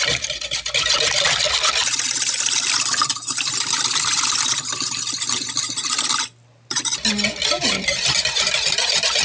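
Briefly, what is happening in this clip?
Wire whisk beating a thin liquid sauce mix in a mixing bowl.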